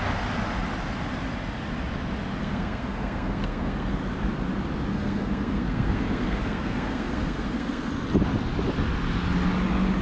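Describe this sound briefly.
Street traffic noise.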